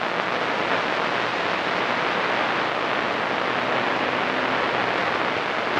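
Steady hiss of static from a CB radio's speaker on an open channel, with no station coming through clearly.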